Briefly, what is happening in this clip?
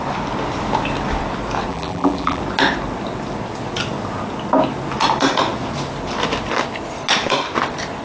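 Metal spoons clinking and scraping against glass mugs while acai bowls are eaten, with soft chewing.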